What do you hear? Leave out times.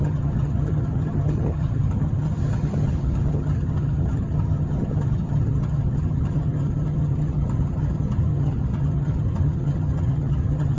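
GE ES44AC locomotive's GEVO-12 V12 diesel engine idling with a steady, low rumble.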